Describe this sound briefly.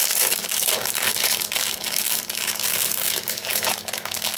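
Packaging of a spice bun crinkling and crackling in irregular bursts as it is handled and torn open.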